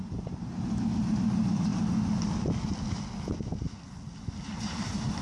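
A vehicle engine running with a steady low hum, under heavy wind rumble on the microphone.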